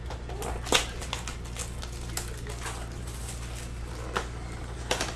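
Cardboard trading-card blaster box being handled and opened by hand: scattered taps, scrapes and crinkles of cardboard and plastic wrap, the sharpest about half a second in, over a low steady hum.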